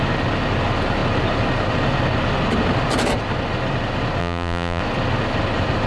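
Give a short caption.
John Deere tractor's diesel engine idling steadily.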